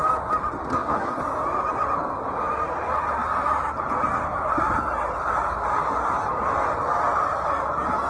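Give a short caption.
A large flock of white laying hens, many calling at once in a steady, continuous chorus.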